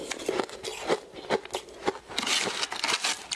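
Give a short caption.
Close-up crunching and chewing of matcha-powdered ice, a dense crackle of many small crunches with no pause, broken by a metal spoon scraping ice in a plastic tub.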